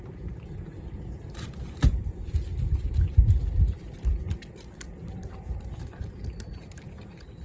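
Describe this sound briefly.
A low steady rumble with scattered knocks and rustles: crabs being picked by hand out of a stow-net catch tangled with plastic litter on a wooden boat.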